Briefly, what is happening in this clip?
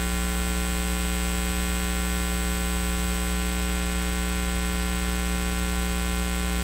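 Steady electrical mains hum, buzzy with many overtones, with a faint high-pitched whine above it.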